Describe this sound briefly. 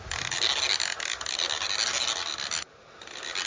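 1981 Kertoy push-along toy vacuum cleaner being pushed, its battery-free mechanism making a continuous rasping whirr.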